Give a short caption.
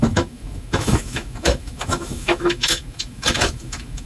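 Irregular small clicks, taps and rustles of hands tucking cables and handling parts inside a desktop PC case.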